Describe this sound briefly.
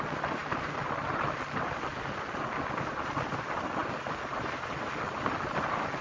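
Wind rushing and buffeting over the microphone of a moving motorcycle, with the bike's engine running steadily underneath.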